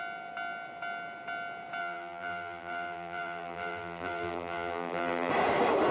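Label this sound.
crossing bell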